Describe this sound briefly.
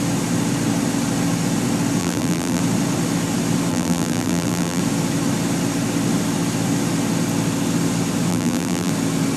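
Mooney M20F's four-cylinder Lycoming IO-360 engine and propeller droning steadily, heard from inside the cockpit on final approach to landing.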